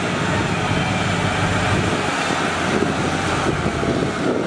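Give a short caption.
Heavy diesel engines running: a Matador ML50 wheel loader's engine working as its bucket pushes into a sand pile.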